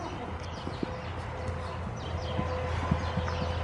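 Horse's hoofbeats on the soft dirt footing of an indoor arena, faint scattered thuds over a steady low rumble.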